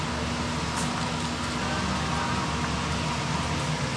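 Steady rumbling roar with a constant low hum from a large stainless stockpot of pig's trotters boiling hard over its burner, with a couple of faint clicks.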